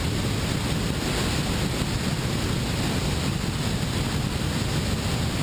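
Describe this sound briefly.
Steady rush of airflow buffeting the microphone of a camera mounted on a glider's wing in flight. The noise is heaviest in the low end, with a hiss above it, and stays even throughout.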